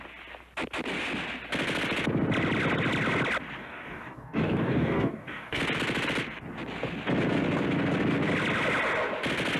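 Belt-fed machine gun firing in long, rapid bursts with short gaps between them. The firing starts about one and a half seconds in and becomes near-continuous toward the end.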